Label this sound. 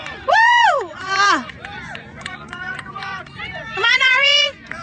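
shouting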